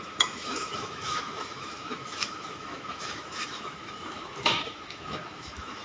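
Metal spoon clinking and scraping against a ceramic bowl of rice, a handful of separate sharp clinks with the loudest about four seconds in, over a faint steady high hum.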